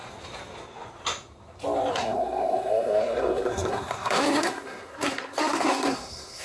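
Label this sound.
train horn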